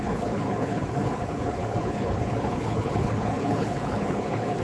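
Steady low rumble of background machinery or traffic with a faint steady whine.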